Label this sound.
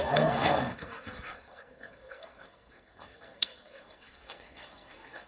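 dog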